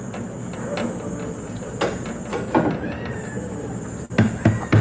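Several knocks and clatters of kitchen items being handled, a few spread through and a louder cluster near the end, over a steady high-pitched whine.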